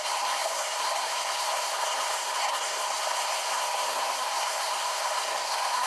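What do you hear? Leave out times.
Homemade lathe running while a twist drill in the tailstock chuck bores into the spinning workpiece, throwing off long curled chips.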